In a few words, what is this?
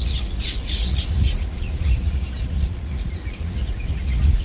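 birds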